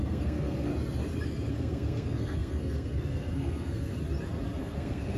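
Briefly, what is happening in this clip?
Norfolk Southern intermodal freight train's container-loaded well cars rolling past.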